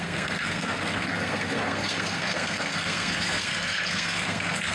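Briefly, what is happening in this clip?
High-reach demolition excavator's crusher jaws biting into a concrete office block: continuous crunching and cracking of concrete and clattering of falling debris, over a steady low drone from the machine.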